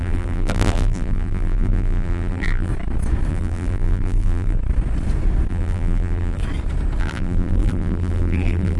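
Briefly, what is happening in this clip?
Loud, steady low rumble of road and engine noise heard from inside a moving car, with faint voices now and then under it.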